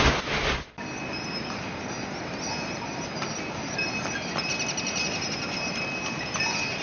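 A swishing transition effect lasting about a second and cutting off sharply. Then outdoor mountain ambience: a steady hiss with small birds chirping and trilling high above it.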